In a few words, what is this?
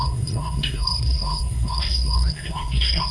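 insects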